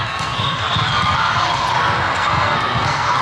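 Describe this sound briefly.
Busy volleyball hall din: thuds of volleyballs being hit and bouncing on many courts, a few sneaker squeaks on the sport-court floor, and a murmur of crowd voices.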